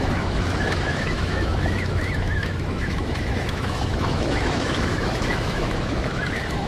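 Wind buffeting the microphone over a steady wash of small waves against shoreline rocks.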